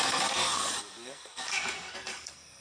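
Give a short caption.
Six-cylinder engine cranked by its starter with the ignition disabled, so it turns over without starting.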